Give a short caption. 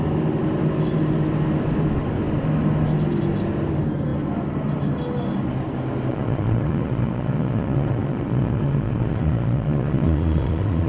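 John Deere tractor engine running while handling round straw bales with its front loader.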